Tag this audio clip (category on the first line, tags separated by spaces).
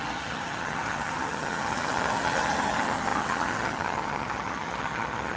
Soundscapes > Urban
Car Drive-by field-recording